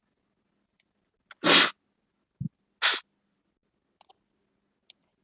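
A computer mouse clicks a few times, some of them quick double clicks. Two short, loud breathy bursts from a person come about one and a half and three seconds in, with a dull low thump between them.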